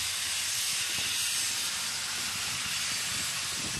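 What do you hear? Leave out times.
Mogiana No. 761, a 1945 American-built steam locomotive, standing and venting steam with a steady hiss.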